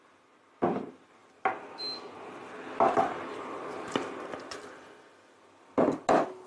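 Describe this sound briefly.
Kitchen utensils knocking and clinking against a glass mixing bowl of thin pancake batter as it is whisked and ladled out: several separate sharp knocks.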